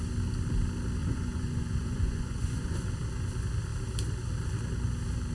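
Steady hiss with a low hum underneath, like radio static, and a faint click about four seconds in.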